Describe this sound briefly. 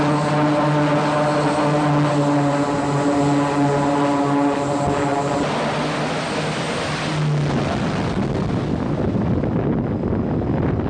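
Northrop Grumman E-2 Hawkeye's twin turboprops running steadily at high power with a droning propeller tone.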